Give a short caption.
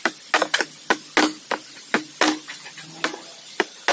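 Bamboo being knocked and cut with a hand tool.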